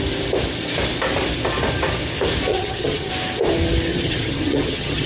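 Ground beef sizzling as it browns in a frying pan, with a wooden spatula stirring and chopping it and knocking against the pan at irregular intervals, each knock leaving a short ring. One knock about two-thirds of the way through is louder than the rest.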